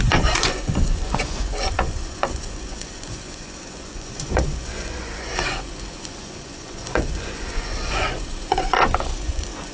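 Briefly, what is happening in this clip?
Cooking sounds: utensils clicking and knocking against a pan.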